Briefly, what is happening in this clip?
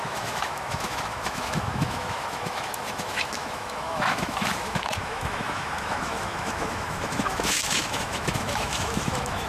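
A horse cantering, its hoofbeats thudding in an uneven run.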